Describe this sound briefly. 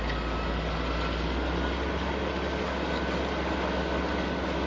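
Cat 160M motor grader's diesel engine running as it works gravel.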